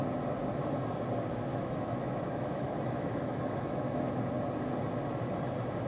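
Grilla Grills Silverbac AT pellet grill running with its lid open: a steady whooshing from its combustion fan blowing the fire pot, with a faint low hum.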